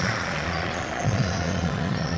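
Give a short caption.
Basketball game sound in a gym: a ball bouncing on the court amid steady crowd chatter, with scattered low thumps.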